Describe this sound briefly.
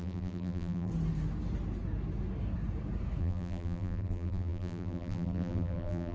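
Scania K230UB city bus heard from inside the passenger cabin: its five-cylinder diesel engine and drivetrain run with a steady low rumble and road noise as the bus drives.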